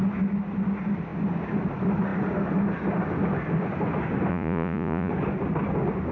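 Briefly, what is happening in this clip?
A train running along the track: a steady rumble with the clickety-clack of wheels over the rail joints and a constant low hum underneath.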